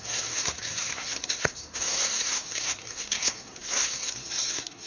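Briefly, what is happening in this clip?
Clear plastic garment bags crinkling and rustling as packed kurtis are handled and leafed through, with irregular sharp crackles.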